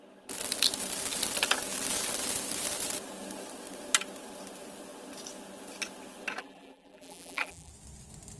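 A dosa sizzling on a hot non-stick pan, loudest for a couple of seconds starting about half a second in, then quieter, with a few sharp clicks.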